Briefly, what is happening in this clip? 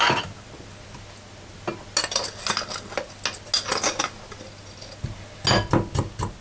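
Scattered clinks and taps of kitchen utensils and dishes, several with a short bright ring, with quiet gaps between them.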